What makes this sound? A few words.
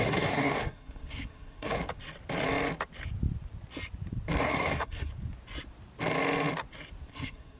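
electric motor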